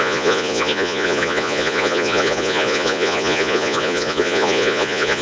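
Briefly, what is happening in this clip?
Small stream of water spilling over a rock ledge and splashing into a shallow pool, a steady close-up trickle and splash.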